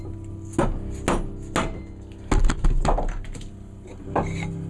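A shot-filled dead-blow hammer strikes a hardwood drift block about seven times at an irregular pace, with several quick blows close together in the middle. The blows are driving the old handle down out of the eye of the axe head, which is nearly free.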